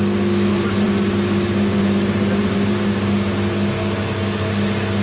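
A motor running steadily at one even pitch.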